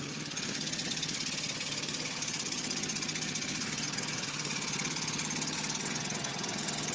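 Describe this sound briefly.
Kanga mini loader's engine running steadily under load as it drives its front rake attachment through loose soil, with a constant hiss over the engine hum.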